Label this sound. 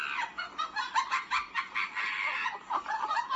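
clucking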